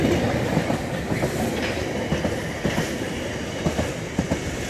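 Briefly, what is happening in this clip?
Class 66 diesel locomotives with their two-stroke V12 engines approach and pass close by.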